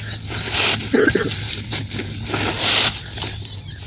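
White granular fertilizer pouring out of an upturned plastic sack onto a cloth sheet, with the sack rustling and crinkling in several short bursts. The loudest is one short burst about a second in.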